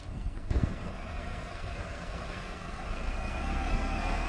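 Diesel school bus engine running as the bus pulls away and drives past, getting louder in the second half. A single sharp knock is heard about a second in.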